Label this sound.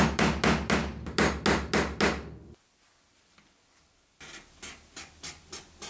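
knife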